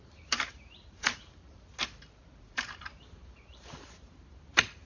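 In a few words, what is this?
hoe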